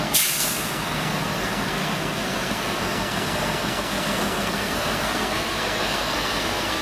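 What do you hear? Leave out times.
Class 60 diesel-electric locomotive's eight-cylinder Mirrlees engine working steadily as it pulls away with a train of box wagons.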